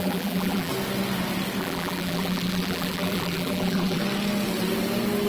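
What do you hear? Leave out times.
Gas push lawn mower engine running steadily while cutting tall grass.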